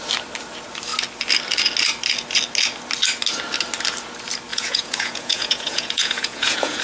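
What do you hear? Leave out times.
Scattered light metallic clicks, taps and scrapes as a steel hole saw and the drill chuck are handled.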